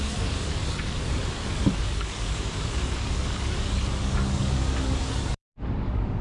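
Chickpea curry sizzling on a hot flat griddle (tawa), a steady hiss. Near the end it breaks off and gives way to duller street traffic noise.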